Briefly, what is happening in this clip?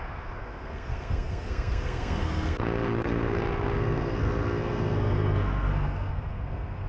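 Wind rushing over a bike-mounted action camera's microphone, with tyre and road rumble as a gravel bike rolls along a concrete road.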